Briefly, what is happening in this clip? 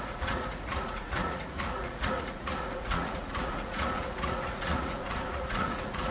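Norfolk & Western J-class 4-8-4 No. 611 steam locomotive working steam.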